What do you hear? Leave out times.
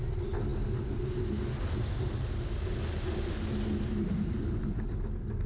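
Roller coaster train running along its steel track, heard from a seat on the ride.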